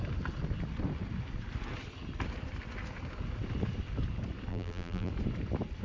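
Wind buffeting the microphone while riding a mountain bike along a dirt trail. Tyres crunch over the ground and the bike rattles in scattered clicks over the bumps.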